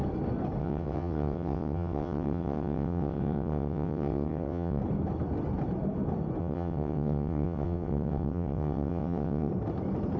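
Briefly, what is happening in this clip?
Steady mechanical rumble and clatter of a river-rapids ride's lift conveyor carrying a round raft boat up a long incline.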